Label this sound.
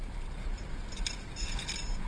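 climbing gear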